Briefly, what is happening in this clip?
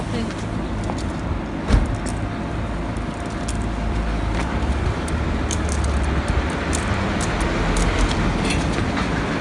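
Industrial screw juicer's electric motor running with a steady hum, under a low rumble that swells and fades.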